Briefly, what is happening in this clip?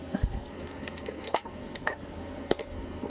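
Scattered light clicks and taps of small hard objects being handled.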